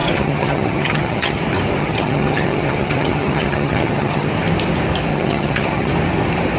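Spatula stirring milk in a pan over a low gas flame, with faint scrapes and scattered small clicks against the pan over a steady low hiss, as a thin stream of cornflour-and-milk slurry is poured in.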